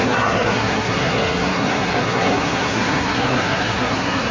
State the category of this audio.
Sound effects > Vehicles